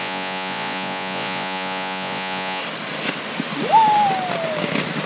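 Ground fountain firework hissing steadily as it sprays sparks, with a short crackle a little past two and a half seconds in. About three and a half seconds in, a single drawn-out tone slides down in pitch over about a second.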